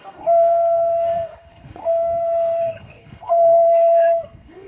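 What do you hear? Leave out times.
Drawn-out, high held war cries from Papuan tribesmen.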